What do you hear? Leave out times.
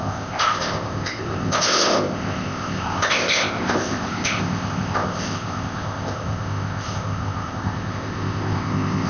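Street traffic: a steady hum of idling motorcycle and vehicle engines, with several short, louder bursts of noise over it.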